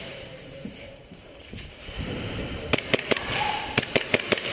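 A quick, irregular run of about eight sharp cracks, starting about three seconds in and lasting under two seconds: shots in an indoor mock-combat shooting game.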